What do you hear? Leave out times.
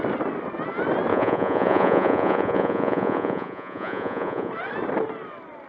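Brushless electric motor and propeller of an E-flite Air Tractor 1.5m RC plane running up as it taxis, heard close up from the nose: a loud propeller whoosh with a motor whine that rises and falls with the throttle.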